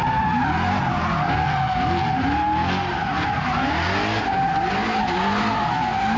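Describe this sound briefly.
A car doing a burnout: the tyres squeal in a steady high howl while the engine is revved up and down again and again.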